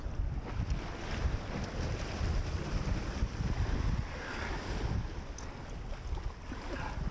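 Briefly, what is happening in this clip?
Wind buffeting the microphone over the wash of surf against jetty rocks.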